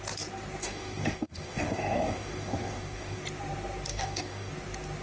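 Chewing of a crisp raw cucumber stick, heard as a scatter of sharp crunches and mouth clicks over a steady low hum.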